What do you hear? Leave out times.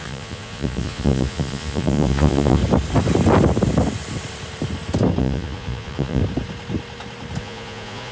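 Caterpillar 908M wheel loader's four-cylinder diesel engine running at idle.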